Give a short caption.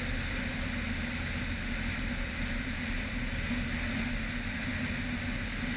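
RANS S7 Courier floatplane's engine and propeller running steadily in flight, with rushing air, on the descent to a water landing.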